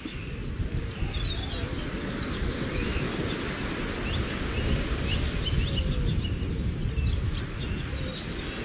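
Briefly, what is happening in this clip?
Small birds chirping and whistling in short, scattered calls throughout.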